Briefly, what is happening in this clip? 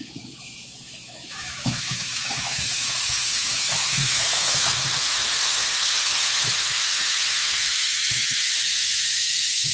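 Baking soda and vinegar fizzing inside a one-gallon plastic water bottle.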